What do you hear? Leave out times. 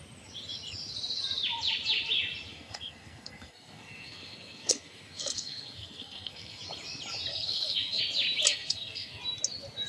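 A songbird singing.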